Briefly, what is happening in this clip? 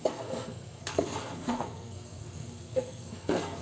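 A long spoon stirring and scraping potatoes and cauliflower frying in a large metal pot, with repeated scrapes against the pot over a steady sizzle.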